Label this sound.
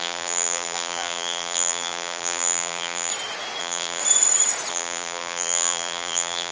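bird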